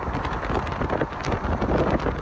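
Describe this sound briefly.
Freight train of open-top hopper cars rolling past close by.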